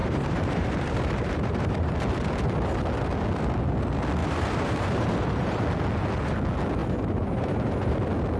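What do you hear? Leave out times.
Strong wind buffeting the microphone on the deck of a moving passenger ferry, a loud steady rushing that swells and eases, over the low rumble of the ship under way at sea.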